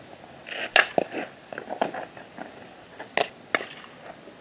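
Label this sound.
softball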